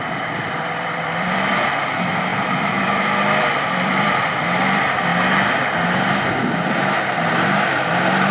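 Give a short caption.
GAZ-66 truck's engine pulling under load up a snowy rutted slope, growing louder as the truck comes closer.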